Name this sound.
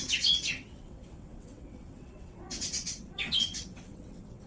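songbird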